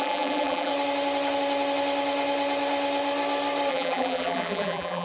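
Nerf Ultra Amp flywheel blaster's battery-driven motors revved up, holding a steady pitched hum. About four seconds in the rev trigger is let go and the pitch falls as the flywheels spin down.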